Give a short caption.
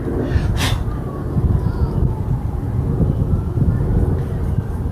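Steady low outdoor rumble of street background, with a faint distant siren slowly falling in pitch.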